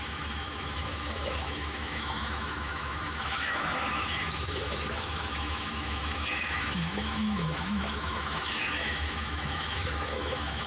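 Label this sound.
water tap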